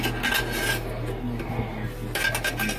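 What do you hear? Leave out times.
Metal free-float handguard being slid over a stainless bull barrel onto an AR upper's barrel nut.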